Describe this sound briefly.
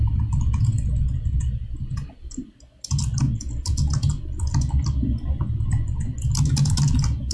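Typing on a computer keyboard: runs of rapid key clicks with a low knock under them.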